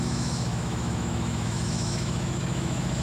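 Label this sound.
motor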